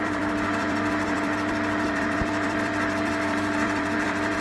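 Small metal lathe running at about 300 RPM with no cut being made: a steady motor and gear hum with a constant whine.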